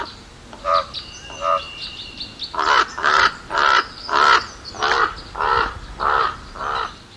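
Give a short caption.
Crow cawing.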